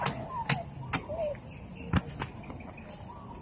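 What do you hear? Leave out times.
Bolo knife chopping cassava roots off the stem.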